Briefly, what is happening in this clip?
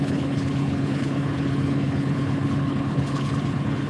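Heavy truck's diesel engine running steadily on the road, with tyre and road noise and a hum that shifts slightly in pitch.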